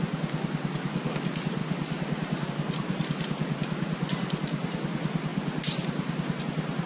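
Light clicks and clinks of climbing gear, carabiners and rope being fed through a belay device as slack is paid out to a lead climber, with one sharper click about five and a half seconds in. A steady low hum runs underneath.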